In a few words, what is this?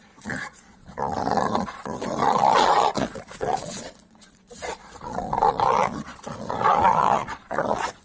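dog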